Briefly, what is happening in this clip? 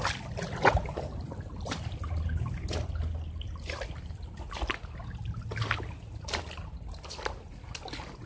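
Footsteps wading along a shallow creek: irregular splashes and sloshes of water with each step.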